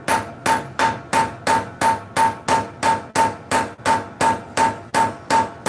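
Hammer striking a wheel stud in an Isuzu truck's wheel hub, steady blows about three a second, each with a short metallic ring. The old stud is being driven out of the hub so that it can be replaced.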